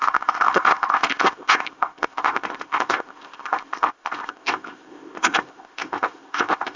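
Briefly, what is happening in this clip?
Small clicks, scrapes and rattles from hands working a white EQ5 equatorial telescope mount, coming in irregular runs with brief pauses.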